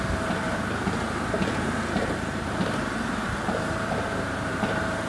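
Steady outdoor city background of traffic and engine hum, with a thin held whine that sounds briefly at the start and again around four seconds in.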